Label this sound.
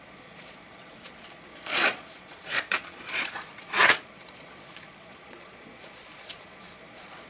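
zipper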